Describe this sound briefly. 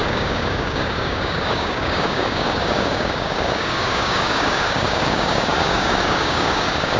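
Steady rush of air over an onboard camera mounted on the wing of a radio-controlled Valenta Salto H101 glider in flight.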